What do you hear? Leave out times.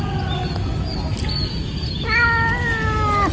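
Calico cat meowing.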